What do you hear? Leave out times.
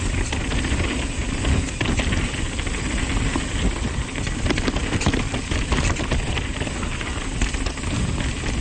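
Nukeproof Dissent 290 RS downhill mountain bike descending a rough dirt trail at speed: a steady rush of tyres on dirt and wind at the camera microphone, with frequent rattling and clattering of the bike over rocks and roots.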